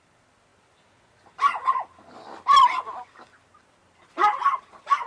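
Four short, loud animal calls, starting about a second in.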